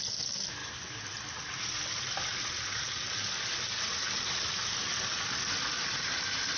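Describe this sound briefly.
Hot oil in a deep fryer sizzling and bubbling around breaded potato bitterballen.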